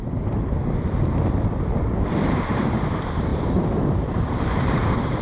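Strong wind buffeting the microphone with a heavy rumble, over choppy lagoon water with small waves breaking and washing onto the shore. The hiss of the breaking water grows louder about one and a half seconds in.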